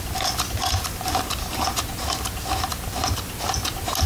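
Rolleicord Vb's film advance knob being turned, giving a run of light, irregular mechanical clicks as freshly loaded roll film is wound on towards the first frame.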